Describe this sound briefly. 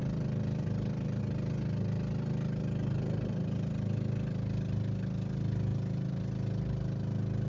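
Small fishing boat's engine running steadily at a constant speed.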